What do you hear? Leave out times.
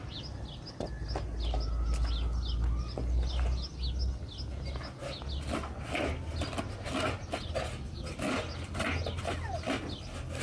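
Irregular small snaps and clicks of fresh herb stems being broken and cut by hand over a metal tray, with leaves rustling. Faint bird chirps and a low steady rumble underneath.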